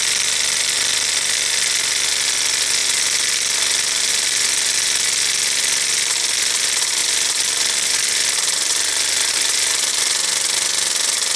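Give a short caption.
Halo Liney five-cylinder radial live steam model engine running steadily at speed, spinning a wooden propeller: an even exhaust hiss with mechanical chatter.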